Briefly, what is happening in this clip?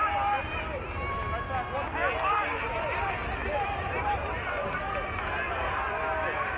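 Field-level shouting of lacrosse players and coaches during live play: many voices calling out at once, overlapping, over a low outdoor stadium background.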